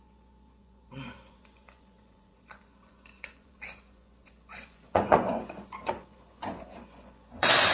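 A knife prying at the metal lid of a tightly sealed glass pasta-sauce jar, with small scattered clicks and scrapes. These grow busier and louder from about four and a half seconds in. Near the end there is a loud knocking as the jar is struck against the countertop to loosen the lid.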